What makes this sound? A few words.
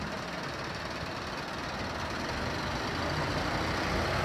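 truck engine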